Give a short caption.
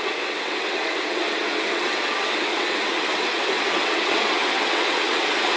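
JNR KiHa 40-series diesel railcars (KiHa 40 and KiHa 47) rolling slowly past along a station platform: a steady rumble of diesel engines and wheels on rail that grows gradually louder.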